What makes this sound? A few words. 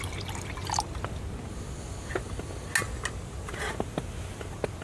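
water pouring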